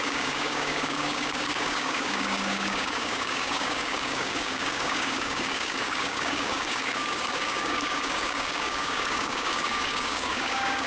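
Shallow rocky stream running over stones: a steady, even rush of flowing water.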